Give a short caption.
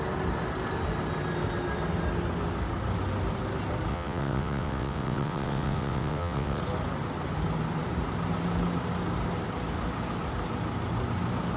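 Steady low hum of road vehicle engines.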